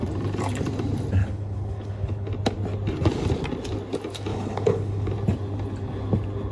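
Wooden spatula stirring a milk and tomato sauce in a non-stick frying pan: soft scattered clicks and taps, with one sharper tap about five seconds in, over a low steady hum.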